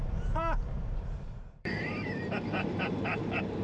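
A man laughing in a moving semi-truck cab over the steady drone of the engine and road: first a short laugh, then, after an abrupt cut less than two seconds in, a run of about four rhythmic ha-ha-ha bursts.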